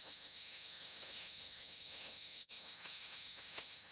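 A steady high hiss, with a faint patter of small dry seeds and then salt falling onto chopped chili mash in a bowl. The hiss cuts out briefly about two-thirds of the way through.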